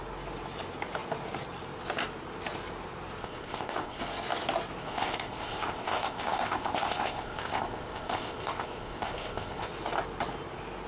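Folded white paper boxes being handled and fitted together on a wooden tabletop: irregular crisp paper rustles and light taps, thickest in the middle stretch.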